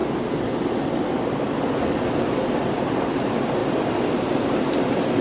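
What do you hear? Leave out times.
Pool pump running steadily: a constant motor hum and rush of water through the pump and plumbing.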